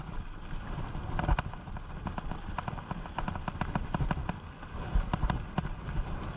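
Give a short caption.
Bicycle riding over a gravel road, heard from a camera mounted on the handlebars: a dense, steady crackle of tyres crunching on loose stones and the bike and mount rattling, over a strong low rumble.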